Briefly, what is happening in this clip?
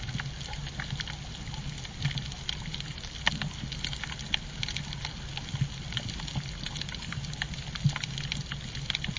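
Underwater reef ambience heard through the camera.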